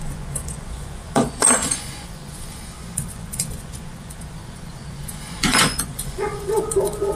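Small metal clicks and clinks from the mechanism of a Saffa 10 lighter being worked apart with a steel pick: two sharp clicks a little before one and a half seconds in, another burst of clicks about five and a half seconds in, and light ticks between. Near the end, a faint squeaky scraping of metal on metal.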